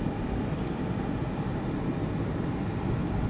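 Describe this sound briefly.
Steady road and engine noise heard from inside a moving car, an even, dense noise with a few faint ticks.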